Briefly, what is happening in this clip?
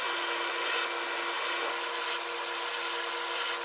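ANCA FX7 CNC tool grinder grinding a brad-point drill tip with an outside radius under a coolant spray.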